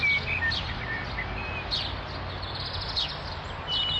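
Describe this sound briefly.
Birds chirping and singing, many short high calls throughout, over a steady outdoor background noise.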